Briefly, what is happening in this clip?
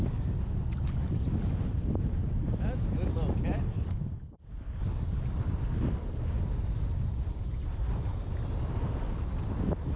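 Strong wind buffeting the microphone in a low, gusting rumble.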